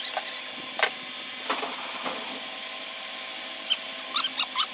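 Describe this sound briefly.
Scattered snips, taps and cloth rustles of hand work with tailoring scissors and fabric on a wooden sewing-machine table, over a steady background hum.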